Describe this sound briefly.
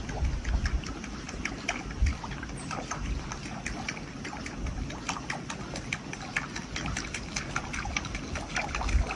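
Water splashing and trickling in many small, irregular drips and splashes.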